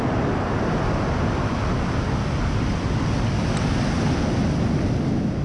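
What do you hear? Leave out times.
Heavy surf breaking steadily on a cobble beach, with wind buffeting the microphone.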